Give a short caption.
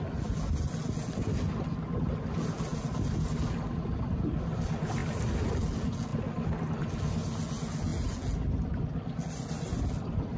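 Wind buffeting the microphone on an open boat on the water, a steady low rumble that rises and falls, with a few brief knocks.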